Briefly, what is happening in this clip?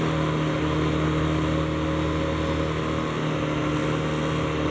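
Canister vacuum cleaner running steadily with a motor hum, its tone shifting as the nozzle is pushed over the carpet.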